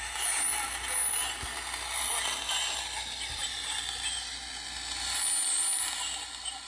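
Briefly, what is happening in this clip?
Regenerative shortwave receiver's audio playing through an amplifier and speaker: a steady hiss of band static with a high-pitched whistle that dips briefly in pitch a few times.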